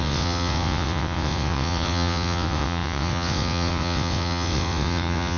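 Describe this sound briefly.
Farmall H tractor's four-cylinder engine running steadily while pulling a disk harrow.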